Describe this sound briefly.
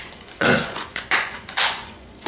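Handling noises from a plastic Blu-ray case and padded mailers: a few sharp plastic clacks and rustles, about four louder ones with lighter ticks between, as the case is closed and put down and a package is picked up from a stack.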